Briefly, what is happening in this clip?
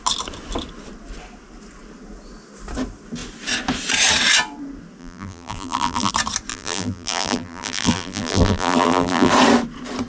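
Baby bottle and metal formula cans being handled on a wooden shelf: repeated knocks, clicks and scrapes of plastic and metal.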